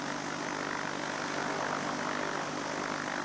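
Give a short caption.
Single-engine propeller airplane's piston engine running as the plane taxis away on a gravel strip.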